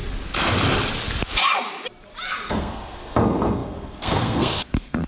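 Diving springboard thudding as a diver bounces and takes off, with water splashing and short shouts in a swimming hall.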